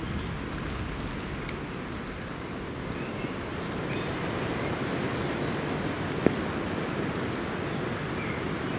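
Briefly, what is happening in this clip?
Steady rain falling on wet woodland.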